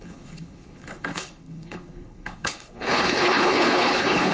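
SilentMixx Pro countertop blender running, puréeing cooked pumpkin with flour and milk: a steady, even noise that starts about three seconds in and cuts off suddenly after about a second and a half. Before it, a few light clicks and knocks.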